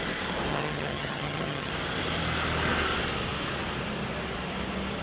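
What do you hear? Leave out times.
Street traffic: motor vehicle engines running with a steady rumble and general road noise.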